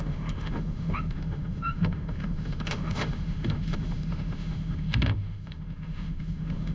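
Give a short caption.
Boat anchor rope and chain being hauled aboard by hand and fed into the bow locker.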